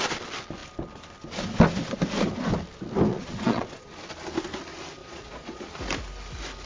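Clear plastic packaging crinkling and rustling in irregular crackles as intake parts in their bags are handled and lifted.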